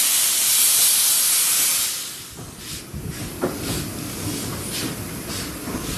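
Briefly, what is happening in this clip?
Steam hissing steadily from a narrow-gauge steam locomotive's open cylinder drain cocks as it moves slowly.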